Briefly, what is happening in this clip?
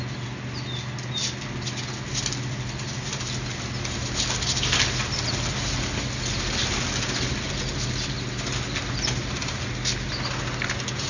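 A flock of young quail on wood shavings.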